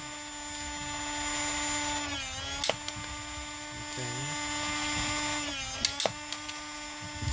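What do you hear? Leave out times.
Small electric gear motor inside a 1:32 RC T-90 tank whining steadily.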